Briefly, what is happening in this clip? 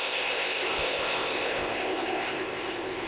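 Lockheed Martin F-22 Raptor's twin Pratt & Whitney F119 turbofans whining at taxi power as the jet rolls past.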